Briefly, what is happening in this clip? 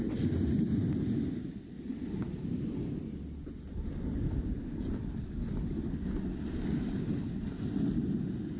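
Sea waves breaking and washing over a shingle beach, mixed with wind buffeting the microphone.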